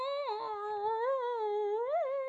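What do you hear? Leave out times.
A person's voice holding one long high note that wavers a little in pitch, without words.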